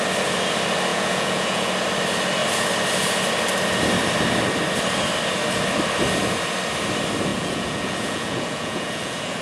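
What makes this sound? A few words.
combine harvester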